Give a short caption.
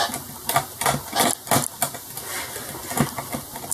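Irregular light clicks and taps of a small screwdriver and screws on a laptop's plastic bottom case as screws are taken out.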